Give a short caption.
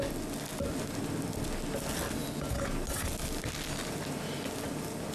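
Silicone spatula stirring and fluffing cooked basmati rice in a pot: soft scraping and rustling of the grains with scattered light taps of the spatula against the pot.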